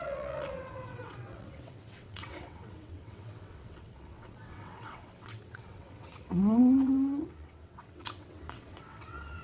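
Close-miked chewing and mouth sounds of someone eating spaghetti and a hamburger patty, with a few sharp fork clicks. There is a short falling hum at the start and a louder rising closed-mouth "mmm" about six and a half seconds in.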